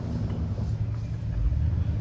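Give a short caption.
Honda Pilot's 3.5-litre V6 revving hard in first gear with the VTM-4 rear lock engaged as it claws up a steep ledge of loose dirt and rock, tyres scrabbling and spraying dirt.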